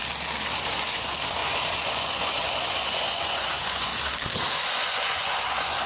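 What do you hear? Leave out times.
Whole kernel corn pouring out of a vending machine's dispensing chute: a steady hissing rattle of kernels falling and scattering onto concrete and into a plastic bucket.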